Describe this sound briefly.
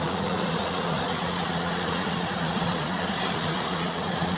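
Heavy diesel engines of a SANY 500 hydraulic excavator and a Mercedes-Benz Axor dump truck running steadily, a continuous low drone while the excavator digs and loads.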